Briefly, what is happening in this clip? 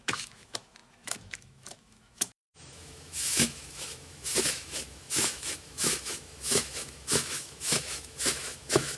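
Hands kneading glossy purple slime, with soft sticky clicks.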